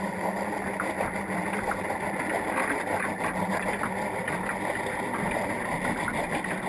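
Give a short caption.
Underwater sound picked up by a camera inside a crab pot on the sea floor: a steady rushing hiss with scattered sharp clicks and ticks.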